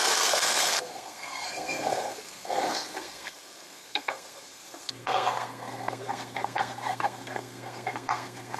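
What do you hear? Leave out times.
Kitchen work with utensils and dishes.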